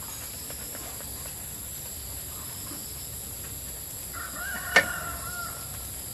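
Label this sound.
chicken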